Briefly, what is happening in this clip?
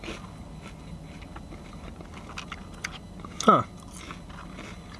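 A person biting into and chewing a curly fry, with small, irregular crunching clicks throughout.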